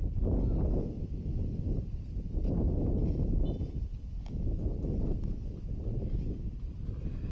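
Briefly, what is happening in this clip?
A hand digger scraping and chopping into wood-chip mulch and sandy soil, with crunching and rustling of the chips, in uneven bursts.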